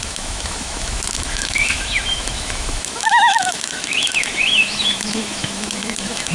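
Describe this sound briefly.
Small birds chirping faintly at a calm lake.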